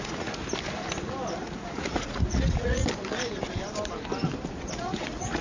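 Footsteps on stone paths and steps, with faint voices of people talking in the background and a low thump about halfway through.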